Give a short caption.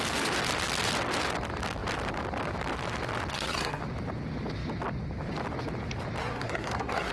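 Wind blowing across the microphone: a loud, steady rush of noise with a heavy low rumble.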